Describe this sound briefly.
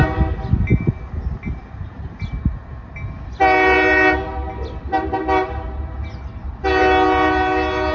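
A train passing close by: steady rumble with wheels clicking over rail joints.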